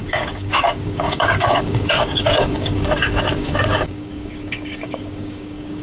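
A knife scraping and clicking against the metal cups of a muffin tin as it is run around baked muffins to loosen them: short, irregular scrapes, several a second, that stop abruptly about three and a half seconds in, leaving only a faint low hum.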